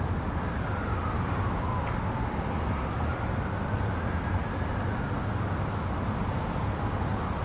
University, Windsor, ON, Canada - Windsor Riverfront
Sounds of the water can be heard quietly in the background, with sounds of the city heard in the distance. Recorded on a TASCAM zoom pointing towards Detroit. I Found it to be very relaxing to sit back and simply listen to the sounds around you for a brief minute or so, especially in such a tranquil location. (Recommended to listen with headphones and increased volume)